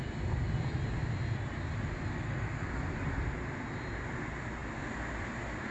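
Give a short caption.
Wind buffeting the microphone over a steady rumble of city traffic, with no distinct events.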